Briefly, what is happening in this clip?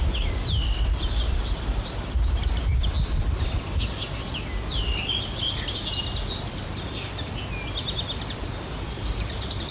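Songbirds singing: repeated short phrases with fast trills, over a steady low background rumble.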